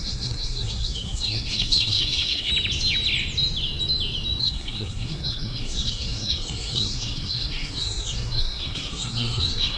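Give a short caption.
Songbirds chirping and singing, many short high notes in quick runs throughout, over a steady low rumble of outdoor background noise.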